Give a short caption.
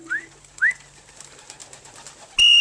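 Whistle calls bringing homing pigeons in to be fed: six quick rising whistles.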